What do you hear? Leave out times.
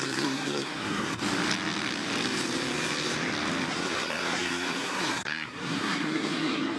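Racing car engines running at speed, their pitch rising and falling as the cars accelerate and lift off.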